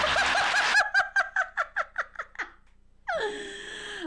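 A woman laughing hard in a quick run of short giggles that trails off after about two and a half seconds. Noisy background sound under the first second cuts off suddenly. A drawn-out voiced sound follows near the end.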